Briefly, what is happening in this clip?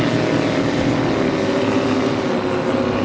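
A steady, droning engine whose pitch slowly wavers up and down.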